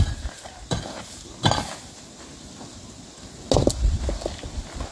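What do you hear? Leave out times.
A few scattered light knocks and clicks.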